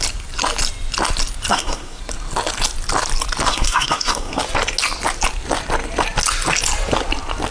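Something crunchy being bitten and chewed: an irregular run of sharp crunches, several a second.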